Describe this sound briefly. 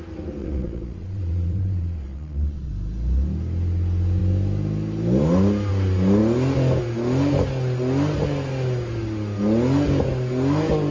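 BMW E46 sedan's M54 straight-six running through a quad-tip M3-style exhaust.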